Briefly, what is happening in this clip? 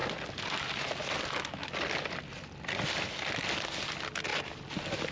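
Plastic bags and packaging crinkling and rustling as gloved hands rummage through trash in a dumpster, shifting bags, cat-treat pouches and cardboard boxes.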